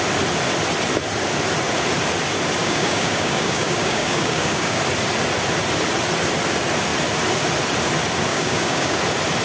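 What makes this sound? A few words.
waterfall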